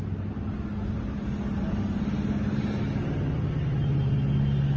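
Steady low mechanical drone with a rushing noise. Its hum drops in pitch about three and a half seconds in and grows a little louder toward the end.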